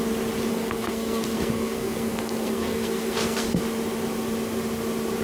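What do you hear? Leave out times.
Steady faint electrical hum in a quiet room.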